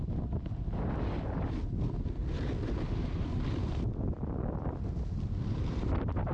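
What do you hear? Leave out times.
Wind rushing over a moving camera's microphone while riding downhill on a snowboard, with the scrape of board edges on groomed snow swelling now and then as the rider carves.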